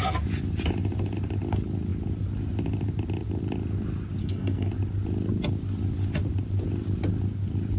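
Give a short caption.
British shorthair kitten purring steadily, a low, even, finely pulsing purr.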